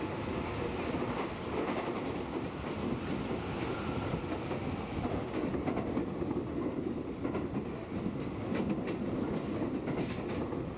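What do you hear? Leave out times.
Electric commuter train running at speed, heard from inside the passenger car: a steady rumble of wheels on rails.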